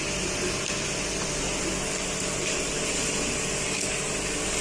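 Steady hiss of a steel pot of milk heating on a gas stove, with a few faint light clicks as chopped dry fruits are dropped in from a plastic plate.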